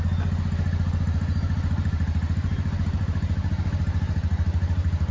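Motorcycle engine idling steadily with an even rapid beat, left running to warm up in sub-zero cold before riding off. It gets a little louder near the end.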